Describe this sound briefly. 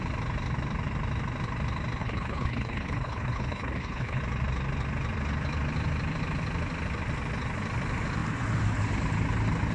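Scania G440 tractor unit's 13-litre six-cylinder diesel idling steadily.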